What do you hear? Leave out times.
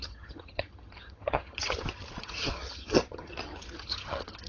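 Close-miked eating sounds: a person chewing and biting into small steamed dumplings, with wet mouth smacks and irregular clicks of varying loudness.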